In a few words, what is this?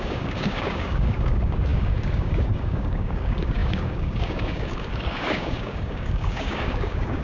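waves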